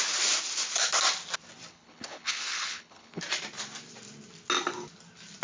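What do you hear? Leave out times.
Unpacking noises: cardboard box flaps and foam packing being handled, plastic bags rustling, and metal parts knocking and clinking as they are set down on a wooden workbench, in irregular bursts.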